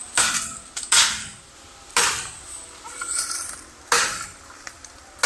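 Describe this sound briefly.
A bamboo culm being chopped with a blade.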